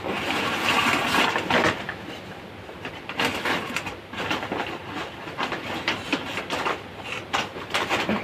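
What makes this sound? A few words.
rustling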